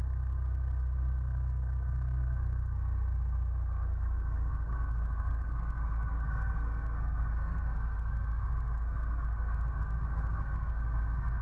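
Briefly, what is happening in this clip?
Single-engine light aircraft's engine and propeller running steadily in flight on final approach, a constant drone with a deep rumble.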